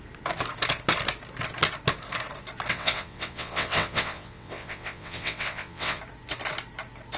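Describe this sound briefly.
Plastic clicking and clattering of a Dickie Toys City Liner toy tram being set onto toy rails and pushed along them by hand.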